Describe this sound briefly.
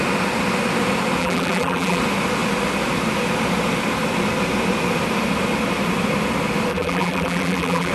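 A kettle heating water.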